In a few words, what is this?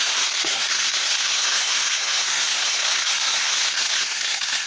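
fireworks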